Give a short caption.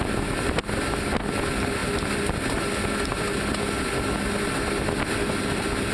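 Three outboard motors on a fishing boat running steadily at cruising speed, giving an even drone. The rush of water and wind around the moving boat runs under it.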